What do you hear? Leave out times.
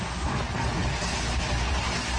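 Beef strips, onion and garlic frying in a pan, sizzling steadily as tomato sauce is stirred in with a silicone spatula.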